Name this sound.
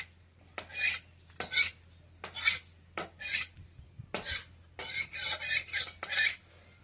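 scraping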